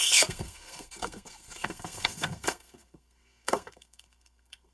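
Cardboard box and plastic packaging rustling and scraping as a small airbrush compressor is pulled out of its box, with scattered handling knocks and one sharp knock a little over halfway through.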